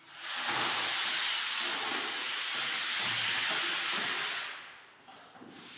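A loud, steady hiss that starts about half a second in, holds for about four seconds and then fades away.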